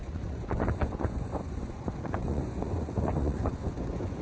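Strong wind buffeting the microphone in irregular gusts, over the rush of storm-surge surf washing up the beach.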